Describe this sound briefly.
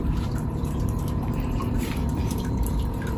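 Small solar fountain in a medaka biotope tub, water trickling and dripping steadily back into the tub as a continuous patter of fine drips, with a faint steady hum underneath.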